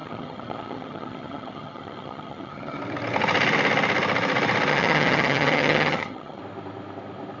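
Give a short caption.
Sewing machine stitching in two runs.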